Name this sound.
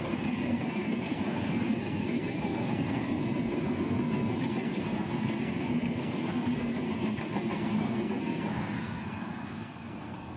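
passenger train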